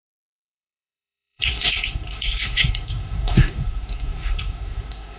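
Silent at first. About one and a half seconds in, a run of light clicks from a computer mouse and keyboard begins, densest just after it starts and thinning to scattered single clicks.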